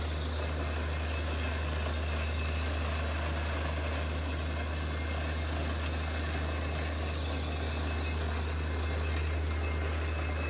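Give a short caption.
Borewell drilling rig running steadily while drilling: a constant loud low engine drone with rough mechanical noise over it.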